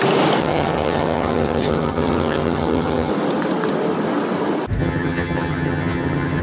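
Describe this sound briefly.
A car going by.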